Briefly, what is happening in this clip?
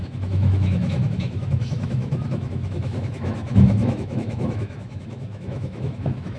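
Coloured pencil rubbing and scratching on paper in quick repeated strokes as an area is shaded in.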